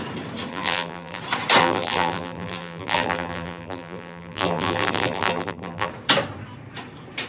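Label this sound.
garage door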